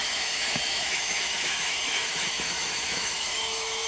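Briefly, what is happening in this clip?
Agaro CV1079 12 V car vacuum cleaner running steadily: an even motor whir with a faint held whine. Occasional small clicks come as the hose nozzle works over a sandy rubber floor mat.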